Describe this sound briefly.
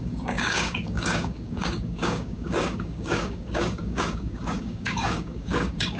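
Close-up eating of a Thai glass-noodle salad.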